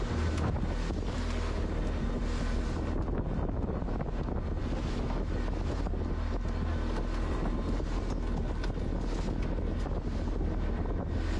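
Wind buffeting the microphone aboard a small fishing boat under way, with a steady engine drone underneath.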